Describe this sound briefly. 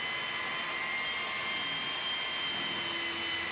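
Handheld electric angle grinder with a felt polishing pad running with a steady high whine, the pad rubbing over glass coated in polishing compound to buff out stains and scratches.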